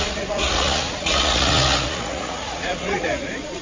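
People talking over a motor vehicle's engine and road noise. The engine's low rumble is loudest from about one and a half to two seconds in.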